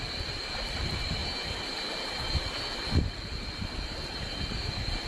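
Cicadas keep up a steady, high, even drone. Under it the shallow river rushes over stones and wind buffets the microphone.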